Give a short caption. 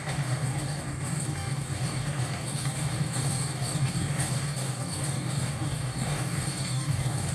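Concrete mixer's engine running steadily with a low drone as the drum turns.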